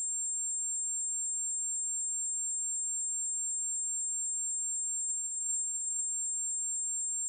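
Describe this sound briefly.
Steady, unbroken 7424 Hz sine-wave test tone: a single high-pitched whistle held at a constant level.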